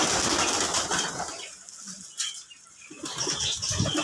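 A flock of domestic pigeons with wings flapping hard for about the first second and a half, then low pigeon cooing near the end.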